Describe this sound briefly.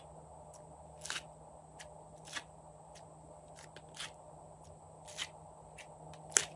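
Sharp clicks and crackles from glossy slime bars being popped out of a plastic ice-cube tray and handled in a toy sink.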